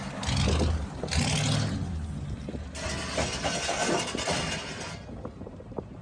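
Lowrider car's engine running at low speed as the car moves on its hydraulics with one corner lifted, with several loud bursts of rushing noise.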